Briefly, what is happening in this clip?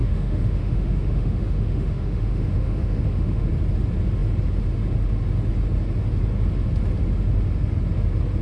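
Steady low rumble of a car driving at expressway speed on a rain-soaked road, heard from inside the cabin.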